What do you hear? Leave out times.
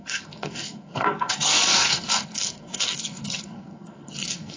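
Knife cutting a fresh, unpeeled zucchini held in the hand: an irregular run of short crisp cuts.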